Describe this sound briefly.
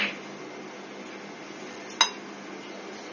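A few light clinks of small spice bowls being handled and set down on a hard kitchen counter.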